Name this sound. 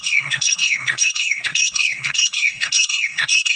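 grey francolin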